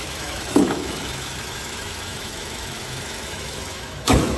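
Mercedes-Benz C180 engine idling steadily under the open bonnet, with a thud about a second in and a louder bang near the end as the bonnet is swung shut.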